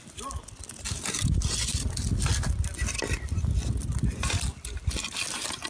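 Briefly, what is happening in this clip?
Freshly lit wood fire of dry twigs and split kindling crackling as it catches.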